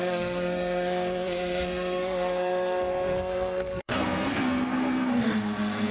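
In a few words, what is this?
car engine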